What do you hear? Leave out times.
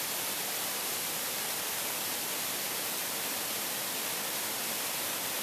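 The Black Linn waterfall on the River Braan: white water pouring over rocks in a steady, unchanging rush.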